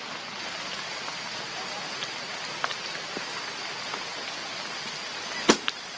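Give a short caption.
Steady hiss of rain falling in forest.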